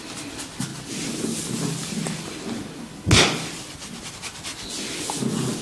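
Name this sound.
hair cracking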